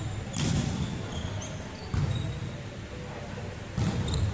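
Volleyball hit three times during a rally, about a second and a half apart; each hit is a sharp slap that rings on in the big gym hall. Short high sneaker squeaks on the court floor come in between.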